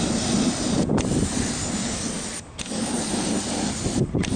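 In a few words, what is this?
paint sprayer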